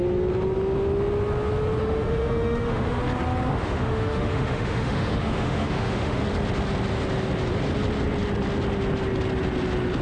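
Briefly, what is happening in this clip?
Race car engine running hard on a track, its pitch sinking slowly.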